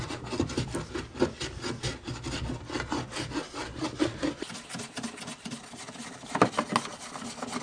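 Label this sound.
hand plane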